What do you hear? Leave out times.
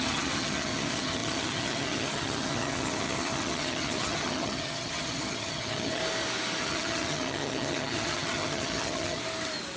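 Upright vacuum cleaner running steadily over a rug, with a steady whine.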